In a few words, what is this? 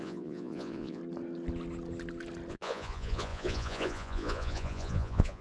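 boat motor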